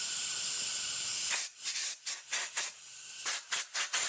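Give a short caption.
Compressed-air blow gun hissing into a motorcycle carburetor's passages to blow them out. Long steady blasts alternate with runs of short rapid trigger bursts.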